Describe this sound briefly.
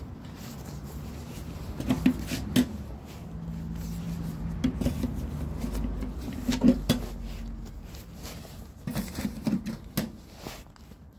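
Metal letterbox flaps clacking and rattling open and shut, one after another, as cards are pushed through a bank of apartment mailboxes.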